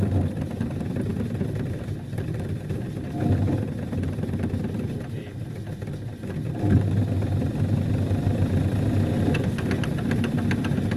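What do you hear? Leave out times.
Hitachi SF-160KJS top-loading washing machine's drive (motor, belt and clutch unit) running.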